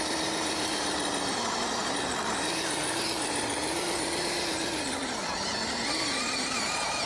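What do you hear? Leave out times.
Small-scale RC crawler trucks' electric motors and gearboxes whining as they crawl through shallow mud and water, the pitch rising and falling with the throttle.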